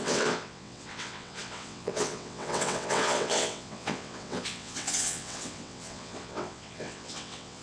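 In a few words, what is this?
barber tools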